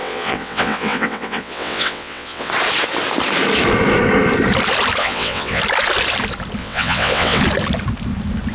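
Water sloshing and splashing around an angler's waders as he wades and reaches into a shallow river, in uneven bouts that grow louder from about two and a half seconds in.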